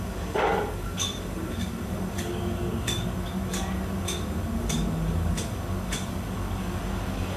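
A thump, then a cigarette lighter clicked over and over, about ten sharp metallic clicks at uneven intervals.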